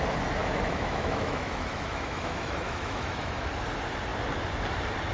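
Steady rushing noise with a heavy low rumble and no distinct events or pitched sounds.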